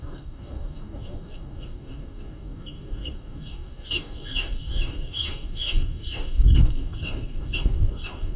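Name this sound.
bird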